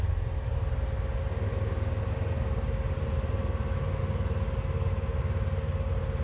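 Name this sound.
UTV engine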